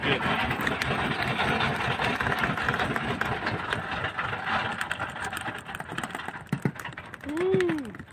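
Small fishing boat's engine running steadily, fading down over the last few seconds. Near the end a short voice call rises and falls in pitch.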